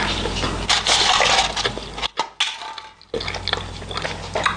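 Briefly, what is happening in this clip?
Close-up eating and handling sounds: chewing Kinder chocolate and handling foil-wrapped Kinder eggs, giving scattered small clicks and crinkles.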